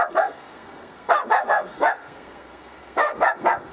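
Guard dogs barking in three quick bursts of several sharp barks each, spaced a second or more apart.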